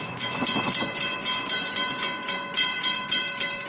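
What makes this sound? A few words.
crossing bell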